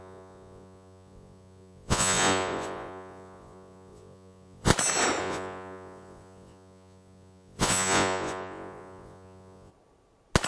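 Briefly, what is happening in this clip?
Five shots from a Ruger Security Six .357 Magnum revolver.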